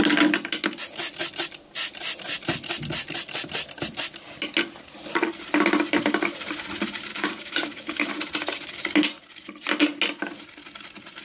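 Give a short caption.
Rapid, even back-and-forth scrubbing strokes.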